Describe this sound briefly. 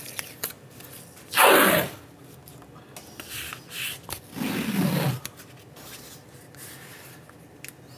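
Blue painter's tape pulled off the roll in several quick rips, three of them loud, with softer rubbing and crinkling in between as the tape is pressed down onto an aluminum block and torn.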